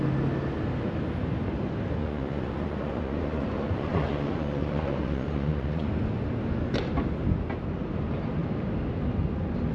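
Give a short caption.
Road traffic on a busy city street: passing cars and buses make a steady engine and tyre noise.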